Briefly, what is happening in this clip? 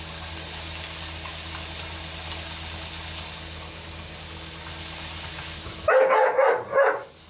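Doberman barking repeatedly at a wild boar penned behind bars.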